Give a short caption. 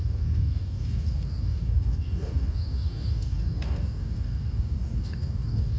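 Outdoor forest ambience: insects buzzing in a high band that swells in and out several times over a steady low rumble, with a few faint clicks and rustles.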